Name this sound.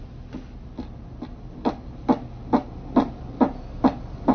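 amplifier speaker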